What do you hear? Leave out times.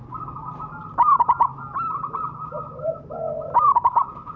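Zebra dove (perkutut) cooing.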